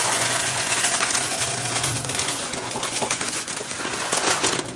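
Dry white rice pouring from a plastic bag into a plastic storage container: a steady, grainy hiss of falling grains.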